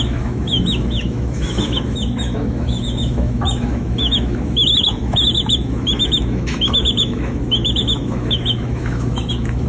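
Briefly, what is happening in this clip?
A baby chick peeping over and over, in quick runs of short high chirps.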